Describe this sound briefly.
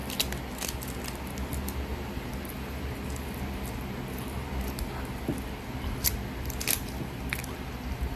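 Balut duck eggshell being cracked and picked off with the fingers: scattered faint clicks and crackles.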